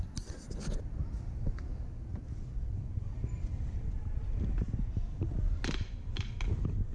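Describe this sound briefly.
Handling noise of a handheld camera being carried along a shop aisle.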